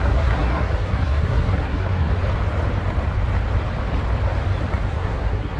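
Seaside ambience: a steady low rumble under a wash of wind and waves, easing slightly near the end.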